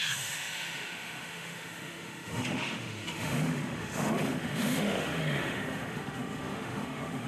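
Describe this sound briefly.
Turbocharged Fox-body Ford Mustang drag car.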